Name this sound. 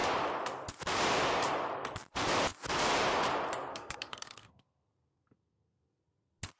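pistol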